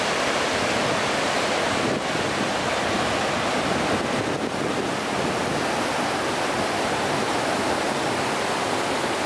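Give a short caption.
Steady rushing of whitewater from the Tannforsen waterfall and the rapids below it.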